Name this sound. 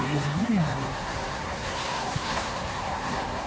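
voice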